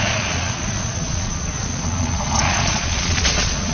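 Insects droning in one steady, unbroken high-pitched tone, with faint low rumble underneath.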